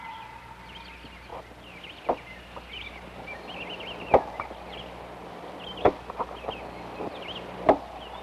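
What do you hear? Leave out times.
Axe chopping into wood: four sharp strikes.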